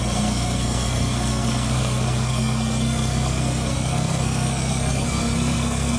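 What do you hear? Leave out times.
Motorcycle engine of a tricycle running steadily as it drives along.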